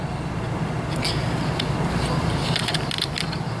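Small metal clicks and scrapes of pliers prying open the wire loop of a mousetrap's snap lever: a handful of light ticks, bunched near the end, over a steady low hum.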